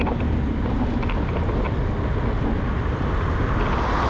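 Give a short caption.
Wind buffeting an action camera's microphone while a mountain bike is ridden, over a steady rumble of tyres on the road. Scattered clicks and rattles come from the bike.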